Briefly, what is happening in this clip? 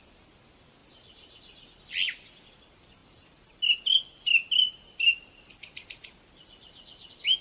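Small birds chirping with short, varied calls and quick sweeping notes, coming in clusters on and off.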